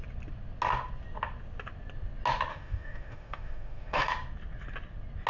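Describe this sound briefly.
Ice cubes being knocked out of a plastic ice cube tray into a plastic blender jar.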